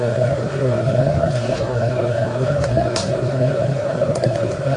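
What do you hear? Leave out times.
A steady hum runs throughout, with a few faint sharp clicks of eggshells being cracked over a ceramic bowl.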